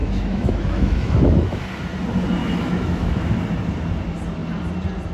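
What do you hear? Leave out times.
Class 165 diesel multiple unit passing through the station.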